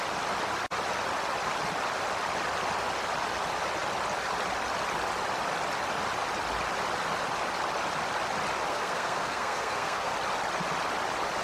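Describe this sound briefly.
Steady, even rushing noise with no distinct events.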